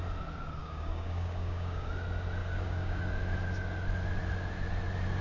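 A 2023 Honda Activa 125 scooter's single-cylinder engine pulling under acceleration, its whine rising slowly in pitch as the speed climbs toward 60 km/h and then holding, over a steady low rumble.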